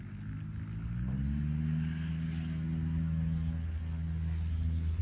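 The engine towing a glider into its take-off roll: it rises in pitch over about a second, then holds steady at full power.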